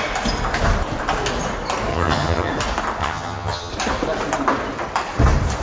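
Table tennis balls clicking off bats and tables from several matches at once in a large hall, an irregular patter of light taps.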